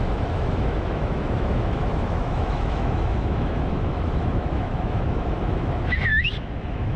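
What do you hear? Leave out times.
Steady wind rushing over the microphone with a low road rumble, from a rider's camera on a road bike moving at speed.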